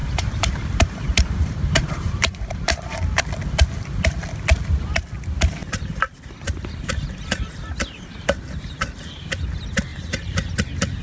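Wooden pestle pounding red chilies and garlic in a clay mortar: a steady run of sharp knocks, about two a second, stopping near the end.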